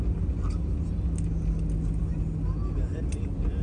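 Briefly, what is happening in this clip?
Loud, steady low rumble inside a jet airliner's cabin during the landing rollout, with the wing spoilers raised after touchdown.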